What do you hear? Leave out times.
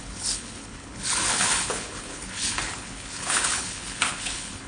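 Plastic film, bubble wrap and cardboard packaging rustling and crinkling in irregular bursts as they are pulled and cut off a new electric scooter.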